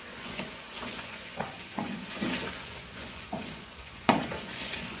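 A steel spoon stirs tomato masala frying in a large aluminium pot. Irregular scrapes and clinks sound against the metal over a steady sizzle, with one sharper clank about four seconds in.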